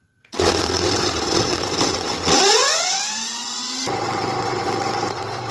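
Electric blender starting about half a second in and blending grated coconut, curry leaves and water. About two and a half seconds in its pitch rises and levels off, and after about four seconds it runs with a steadier hum.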